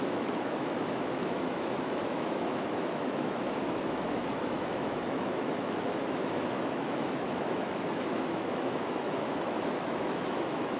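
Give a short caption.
Steady rush of moving river water: an even, unbroken noise with no pauses or changes in level.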